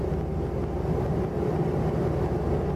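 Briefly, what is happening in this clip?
Steady drone inside a jet airliner's cabin in flight: engine and airflow noise with a low, even hum and no breaks.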